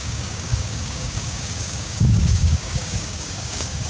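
Wind on the microphone: a steady low rumble with a light hiss, and a louder low buffet lasting about half a second a little past halfway.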